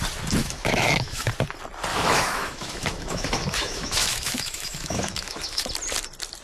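Someone clambering over a rough concrete wall through ivy: irregular knocks and bumps of hands, shoes and a body-worn camera against the concrete, with rustling leaves and scraping clothing.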